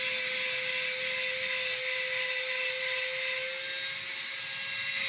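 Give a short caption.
Handheld electric power tool running steadily against the wood of a counter cabinet. A constant motor whine sits under a loud rasping noise.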